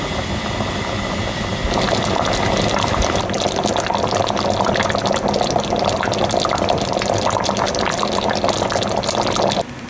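Thick chicken rice porridge bubbling in a pot: a dense crackle of small popping bubbles. It starts up about one and a half seconds in and cuts off abruptly near the end.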